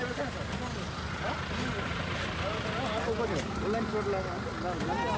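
Several people talking at once, their voices coming and going, over a steady low rumble of vehicle engines and road traffic.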